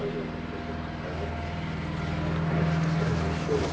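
Steady low machine hum with a few fixed pitches, joined by faint indistinct voices.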